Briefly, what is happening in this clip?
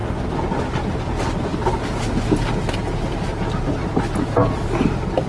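Inside a Ford Bronco crawling over rough farm ground through high grass: a steady low engine and road rumble with scattered light ticks and knocks.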